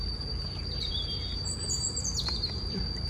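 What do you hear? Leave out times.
Birds chirping now and then over a steady high insect drone and a low background rumble, with an occasional faint click.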